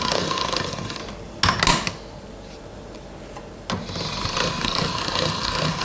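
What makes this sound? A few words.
pasta machine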